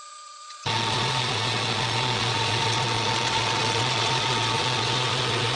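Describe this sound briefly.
A 12x36 import metal lathe running with its chuck spinning as a facing cut is taken on a steel part, a steady motor hum under the noise of the cut.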